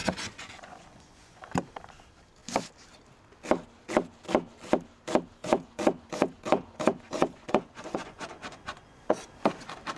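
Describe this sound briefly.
Broad-bladed knife chopping onion on a wooden cutting board.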